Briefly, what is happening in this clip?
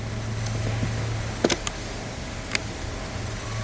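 Computer mouse button clicking, a handful of sharp clicks, some in quick pairs, over a steady low hum.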